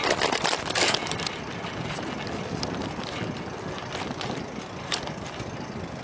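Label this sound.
bicycle riding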